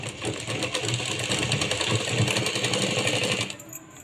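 Sewing machine running steadily, stitching a seam a second time over to lock it. It stops about three and a half seconds in.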